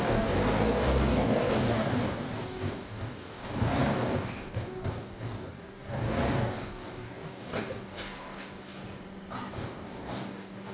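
Pan concrete mixers of a brick-making line running, their paddles churning dry concrete mix: a steady mechanical running noise with three louder surges in the first half and scattered sharp clicks later.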